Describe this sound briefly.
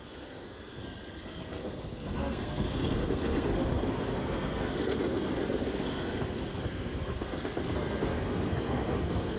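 BNSF freight train of open-top hopper cars rolling past close by: a steady rumble and clatter of steel wheels on the rail.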